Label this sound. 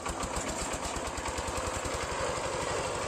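tractor engine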